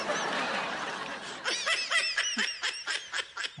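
A person laughing: a breathy stretch, then a quick run of short pitched laughs.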